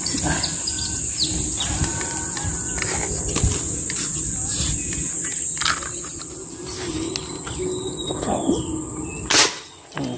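A single sharp shot from a fishing airgun about nine and a half seconds in, firing its spear into the pond, preceded by low rustling handling noise.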